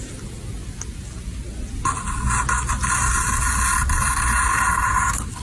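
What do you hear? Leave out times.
Flat razor blade scraping through a frozen, frost-coated fruit as it shaves off a thin slice.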